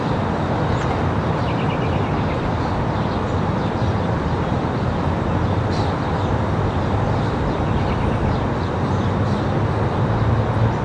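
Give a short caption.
Car driving at steady speed: an even rush of tyre and wind noise.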